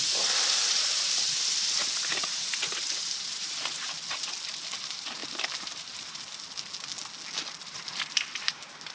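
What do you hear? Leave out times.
Butter sizzling in a hot frying pan. The hiss fades steadily as the butter melts down.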